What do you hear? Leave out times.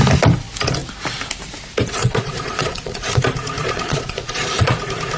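Typewriter keys clacking in irregular runs of strokes, with short pauses between bursts.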